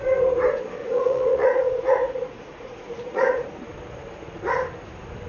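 A dog barking in short, sharp yips: several come close together at first, then three single barks follow about a second and a half apart.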